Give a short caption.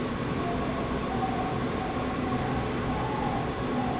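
Vertical wind tunnel running at flying speed: a loud, steady roar of rushing air and fans, with a steady hum running through it.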